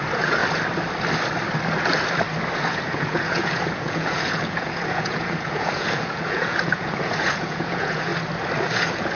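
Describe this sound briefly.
Floodwater sloshing and splashing as the recorder moves through a flooded street, over a steady low hum.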